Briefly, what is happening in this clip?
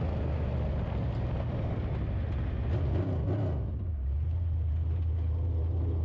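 Onboard sound of a 602 Sportsman dirt car's crate V8 under racing throttle, heard from inside the cockpit, its note shifting up and down with the throttle through the laps.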